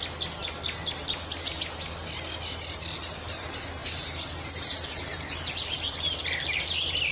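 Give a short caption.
Sedge warbler singing: long runs of rapid, varied notes, phrase after phrase with brief breaks, over a steady low hum.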